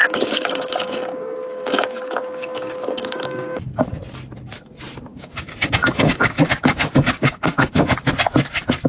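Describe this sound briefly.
Wooden pestle pounding and bruising salad ingredients in a clay mortar, with a bamboo spatula scraping the sides.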